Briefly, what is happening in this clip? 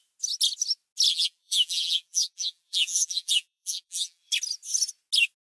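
Small bird chirping.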